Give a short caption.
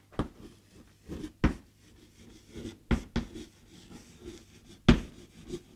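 Chalk writing on a chalkboard: faint, irregular taps and short scratches as the letters are formed.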